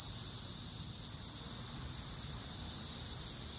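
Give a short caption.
Loud chorus of Brood X periodical cicadas: a steady, high-pitched drone that holds without a break.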